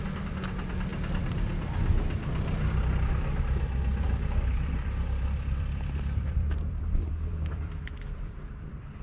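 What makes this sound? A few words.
engine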